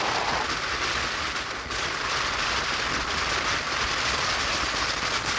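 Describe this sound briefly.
Steady rush of wind and wheel-on-rail noise at the open door of a moving express passenger coach, a loud hiss with a few sharp clicks from the track.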